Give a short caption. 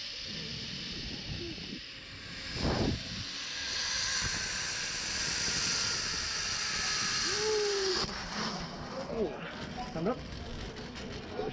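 Zip-line trolley running along the cable at speed, a steady high whir, with wind rumbling on the microphone in gusts.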